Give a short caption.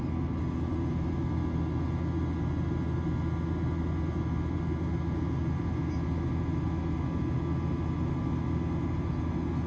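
Steady cabin noise inside a Boeing 737-800 in flight: a loud, even rumble from its CFM56-7B engines and the airflow, with a few steady whining tones above it.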